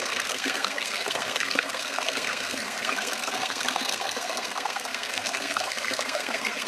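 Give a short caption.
A small stream trickling and splashing in little cascades over rocks into a shallow pool, a steady, even water sound.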